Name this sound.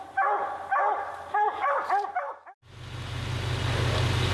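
dog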